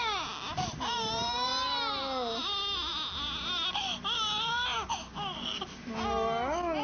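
Newborn baby crying: about five long cries, each rising and falling in pitch, with short breaks for breath between them.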